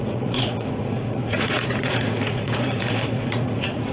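Plastic packaging crinkling as it is handled close to the microphone, in a few short rustling bursts, the longest around the middle, over a steady low hum.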